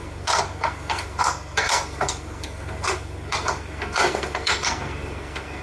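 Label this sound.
wrench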